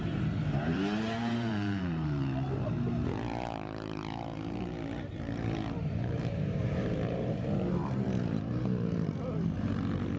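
Several small pit bike engines revving as the bikes ride the dirt track, the pitch climbing and dropping with each twist of the throttle. There is one big rise and fall about a second or two in.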